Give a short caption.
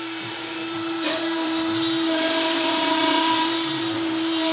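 Makita trim router on a Onefinity CNC, spinning with a steady whine.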